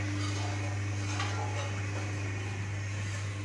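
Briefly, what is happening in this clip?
Steam-heated khoya kadhai running: a steady hum from the motor-driven stirrer over a hiss of steam and frothing, boiling milk.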